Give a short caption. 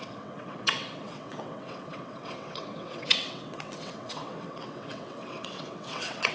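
A person eating a salmon Caesar salad: faint chewing with a handful of sharp clicks and taps spread out.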